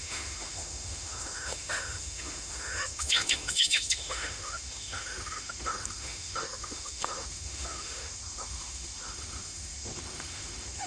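Animal calls: scattered short chirps and squeaks, with a cluster of loud, sharp squeals about three to four seconds in, over a steady high hiss.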